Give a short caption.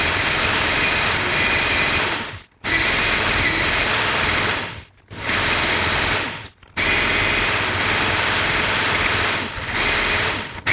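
Wire cup brush spinning in a power drill, scrubbing rust off the crosscut saw's handle bolts and nuts with a steady hiss.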